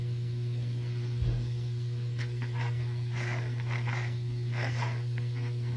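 Steady low electrical hum of room tone, with a run of faint short scratchy taps and rustles from about two seconds in.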